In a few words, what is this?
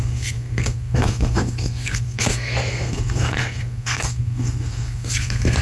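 trading cards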